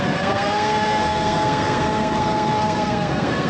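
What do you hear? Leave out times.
Electric motor and propeller of a Bixler 3 RC plane whining over wind rush on its onboard camera, its pitch stepping up and down with the throttle.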